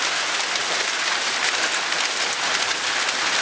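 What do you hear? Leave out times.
Hailstorm: hail and rain falling steadily, a dense, even hiss of pellets striking the pavement, lawn and wooden porch deck.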